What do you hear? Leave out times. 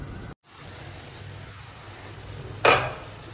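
Chicken simmering and sizzling in oil and gravy in a pan.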